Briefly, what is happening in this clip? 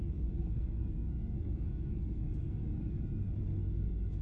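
Cabin noise of a Boeing 737-800 taxiing after landing: a steady low rumble from its CFM56 engines at idle and wheels on the pavement, with a thin steady whine above it.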